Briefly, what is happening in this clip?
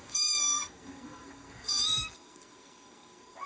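Cat meowing.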